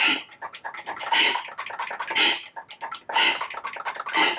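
Concert flute played with breath tones: breathy, pitchless puffs of air noise, about one a second, with near quiet between them.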